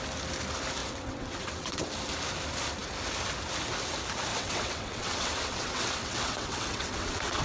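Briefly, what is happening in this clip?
Clear plastic sheeting rustling and crinkling softly as it is handled around a potted plant.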